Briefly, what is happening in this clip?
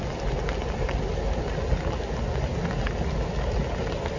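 Steady rain falling on apple trees in leaf, with scattered drop ticks over a constant low rumble.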